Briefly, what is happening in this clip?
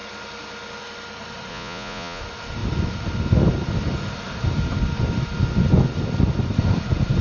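A 1969 Toyota Land Cruiser's engine is stuck in deep snow.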